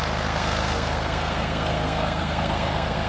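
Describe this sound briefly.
Lancair Legacy's Continental IO-550 six-cylinder engine and propeller running on the ground at a steady low rpm.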